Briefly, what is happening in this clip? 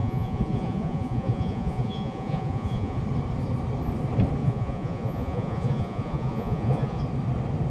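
Inside a Siemens C651 metro car running at speed: a steady rumble of wheels on rail with a loud hum from the traction motor beneath the car.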